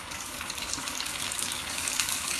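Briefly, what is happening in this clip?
Flour-coated chicken drumsticks deep-frying in a pan of hot oil.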